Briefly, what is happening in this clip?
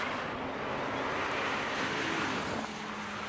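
Track-day cars driving past one after another through a banked corner, engines revving up and down.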